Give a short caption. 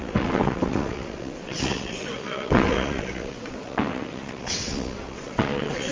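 Bodies and blows thudding on the cage mat as two fighters grapple on the ground, a series of sharp knocks over loud shouting from people around the cage.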